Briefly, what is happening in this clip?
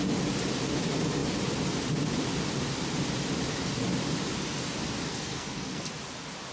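Steady rain hiss.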